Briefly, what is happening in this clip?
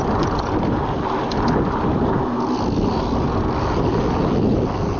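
Steady rush of wind on the camera microphone, mixed with the rolling of 26 x 4.8-inch knobby fat-bike tyres over a dirt singletrack at speed.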